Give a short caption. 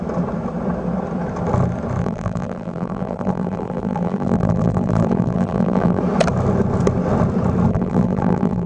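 1996 Suzuki Carry mini truck's engine running steadily under load as its steel plow blade pushes snow, with a continuous rushing scrape of snow over the blade.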